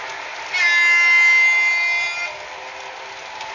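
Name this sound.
model train sound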